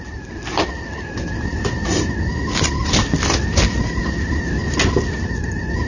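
Wood fire in the stove whistling: a faint, steady high whistle, with a few sharp ticks and crackles scattered through it.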